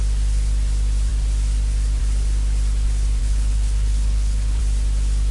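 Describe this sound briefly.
A steady low hum with a few constant tones, under an even hiss, with no distinct knocks or other events.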